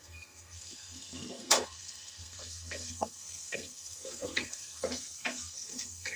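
Potato cubes and whole prawns sizzling in hot oil in a pan, with a wooden spatula knocking and scraping against the pan as they are stirred; one sharper knock a little under two seconds in.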